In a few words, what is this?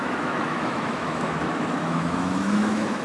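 background noise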